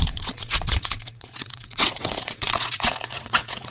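Foil wrapper of a trading-card pack being torn open and crinkled in the hands: a dense run of quick, irregular crackles and rustles.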